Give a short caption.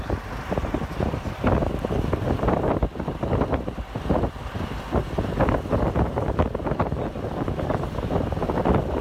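Wind buffeting the microphone through the open window of a moving vehicle, over the rumble of its engine and tyres on the road.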